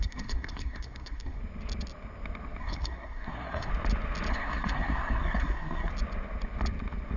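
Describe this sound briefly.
Mountain bike ridden fast down a dirt and rock singletrack: tyres rolling and scraping over dirt, the bike rattling, with frequent sharp knocks as it goes over rocks. Under it runs a steady low rumble of wind on the bike-mounted camera's microphone.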